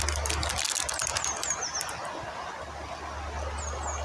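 Plastic biscuit-packet wrapper crinkling as it is handled and opened: a quick run of crackles over the first two seconds that then dies away. A bird chirps a few times, high and short.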